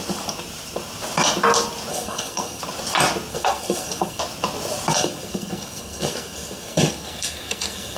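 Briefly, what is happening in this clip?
Thompson model gas engine, built from a casting kit, firing up after a few light clicks and knocks of hands at the engine.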